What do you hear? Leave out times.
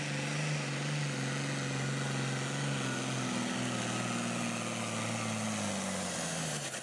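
Super Farm class pulling tractor's diesel engine running flat out under load.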